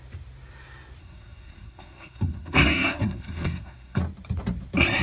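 Irregular rustling and knocking from hands handling the carpet and floor inside a car trunk. It starts about two and a half seconds in, over a low steady hum.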